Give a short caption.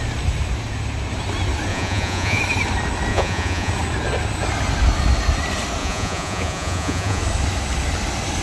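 Radio-controlled model dump truck and bulldozer working: faint whirring of their small electric motors and gears over a steady hiss.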